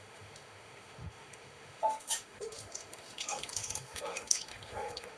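A hand squeezing tamarind pulp in salted water in a plastic bowl: faint wet squelching and dripping, with a few small splashes in the second half.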